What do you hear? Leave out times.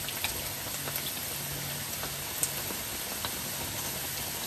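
Breaded chicken tenders deep-frying in a pan of hot oil: a steady sizzle with scattered small crackles and pops.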